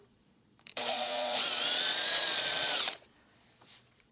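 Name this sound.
power drill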